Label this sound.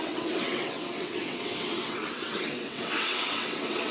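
shop vacuum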